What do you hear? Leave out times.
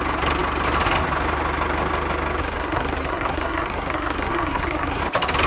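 Tractor engine idling steadily.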